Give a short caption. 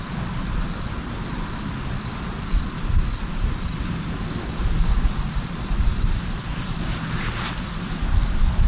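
Evening insect chorus of crickets.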